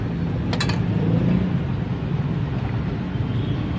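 Steady low rumble of street traffic and engine noise, with a short sharp click about a second in and a thump near the end.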